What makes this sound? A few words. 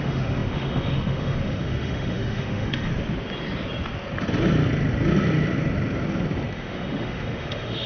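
engine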